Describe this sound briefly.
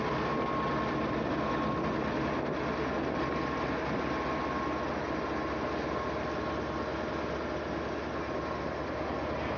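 Pakistan Railways diesel locomotive pulling slowly away on departure, its engine running steadily with a steady high whine.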